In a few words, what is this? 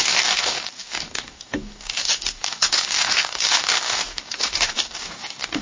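card pack wrapper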